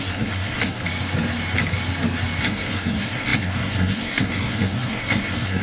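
MagicPro Xtreme printer running a print onto a mini baseball bat: a low steady mechanical hum with a sharp click about once a second.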